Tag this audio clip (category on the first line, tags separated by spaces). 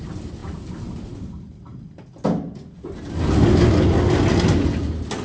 Sound effects > Other mechanisms, engines, machines
3D ambisonics binaural elevator spatial